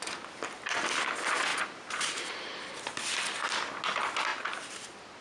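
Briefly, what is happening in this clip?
Newsprint pages being turned and handled, rustling and crinkling in about five short bursts with quieter pauses between.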